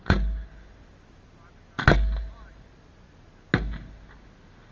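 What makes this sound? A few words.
fireworks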